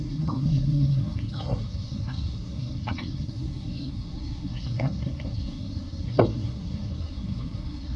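Wind rumble on a small fishing boat, with water slapping the hull and a few sharp knocks, the loudest about six seconds in. A low steady hum runs for about the first second.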